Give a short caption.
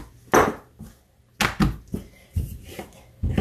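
Wooden rolling pin rolling roti dough thin on a countertop.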